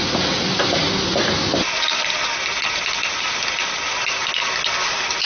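Silicone spatula scraping thick purple sweet-potato brownie batter off the inside of a stainless steel bowl into a baking tin: a quiet wet scraping with a scatter of small sharp scrapes and taps against the metal, more frequent after about two seconds.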